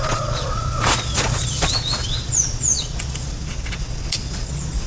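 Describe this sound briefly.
Birds calling in the background: a short high chirp repeated again and again, and a few bouts of chicken-like clucking. There are scattered short rustles and clicks and a steady low rumble underneath.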